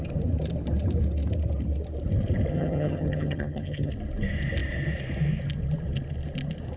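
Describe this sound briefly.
A scuba diver breathing through a regulator, heard underwater through the camera housing.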